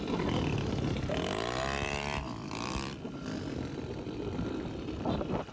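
Honda Beat scooter's bored-out 130 cc carburetted engine running through a newly made racing exhaust on a test ride. Its exhaust note rises sharply in pitch under acceleration about one and a half seconds in, loudest there, then falls back to a steadier run against constant road noise.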